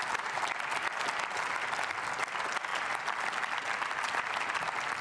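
Steady applause from a chamber full of members of parliament, many people clapping at once, greeting the end of a speech.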